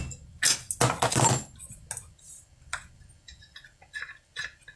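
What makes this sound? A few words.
spark plug wrench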